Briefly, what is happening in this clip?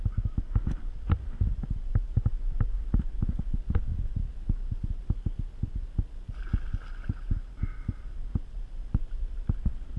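Irregular clicks and knocks over a steady low rumble: handling noise from the fly rod, reel and line against a body-worn camera while a fish is being played.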